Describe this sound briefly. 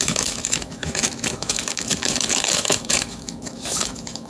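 Cellophane wrapper of a Mosaic NBA trading-card cello pack being torn open and crinkled.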